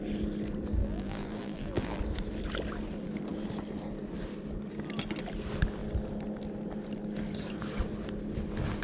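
Small splashes and knocks from a cutthroat trout being handled in a mesh landing net at the water's surface, with a sharper knock about four and a half seconds in. A steady low hum runs underneath.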